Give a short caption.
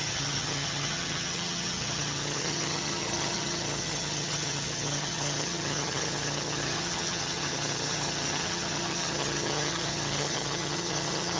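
Exmark Turf Tracer walk-behind mower's engine running steadily as the mower is pushed across the lawn.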